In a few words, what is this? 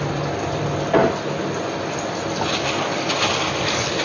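rocks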